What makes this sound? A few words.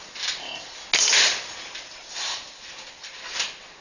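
air rifle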